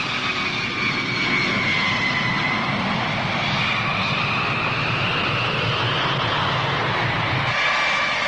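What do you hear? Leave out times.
Airplane engines whining loudly.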